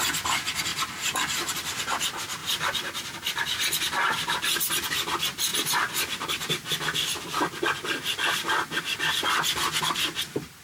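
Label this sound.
pastel drawing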